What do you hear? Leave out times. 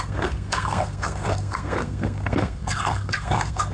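Hard frozen matcha ice being bitten and chewed close to a clip-on microphone: crisp crunches and cracks in quick succession as the ice breaks between the teeth.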